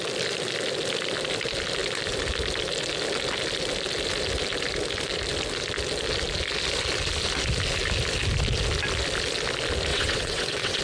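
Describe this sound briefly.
Olive oil sizzling in a pan of ajillo, a steady hiss with many small pops and crackles.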